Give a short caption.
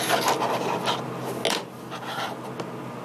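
Hand-cranked laser-cut plastic walker robot working: its cams and legs rub and rasp in two stretches.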